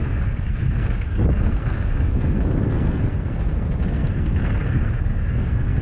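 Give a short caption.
Steady wind rumble on the microphone of a camera riding a mountain bike as it rolls fast down a dry dirt trail, with the tyres' rolling noise on the dirt underneath.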